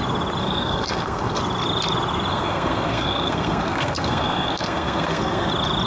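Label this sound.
insect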